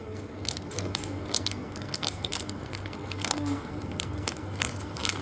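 Plastic sachet crinkling with many small irregular crackles as it is squeezed and shaken to empty powder into a glass.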